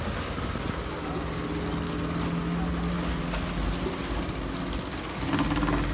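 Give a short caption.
Speedboat outboard motors running at low speed, a steady engine hum whose pitch shifts now and then, with a few short knocks and clatters.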